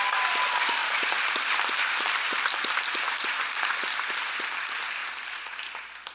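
Audience applauding: many hands clapping together, setting in at once and dying away over the last second or so.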